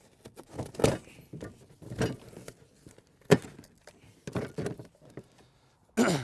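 Handling noise as a battery lawn mower's handlebars are unclipped and lifted out of a wooden packing crate: a series of knocks and rattles, with a sharp click a little before three and a half seconds in. Near the end comes a short sound that falls steeply in pitch.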